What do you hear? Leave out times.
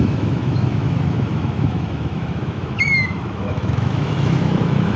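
Motorcycle engine running at riding speed.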